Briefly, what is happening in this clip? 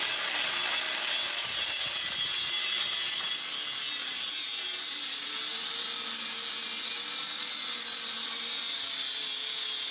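Electric angle grinder with a cutting disc cutting through a rusty square steel tube: a loud, continuous high-pitched grinding, with the motor's tone wavering as the disc bites.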